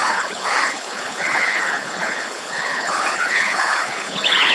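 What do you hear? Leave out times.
Outdoor ambience of many birds calling in overlapping, irregular calls.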